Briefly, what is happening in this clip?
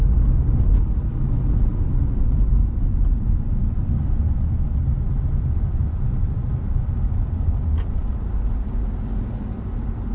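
Steady low rumble of a car's engine and tyres on the road, heard from inside the cabin while driving.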